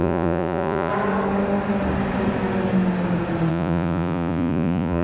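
Kawasaki Z750's inline-four engine heard from the rider's seat on the move. Its revs hold for the first couple of seconds, then wind down steadily as the bike slows, over steady wind and road noise.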